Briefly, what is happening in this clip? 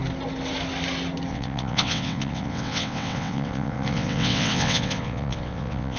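Electrical cable being handled and fed along a truck frame: scattered scrapes and clicks of the cable and hands against the chassis over a steady low hum.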